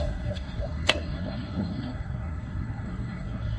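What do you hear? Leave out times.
Spinning rod and reel worked from a kayak.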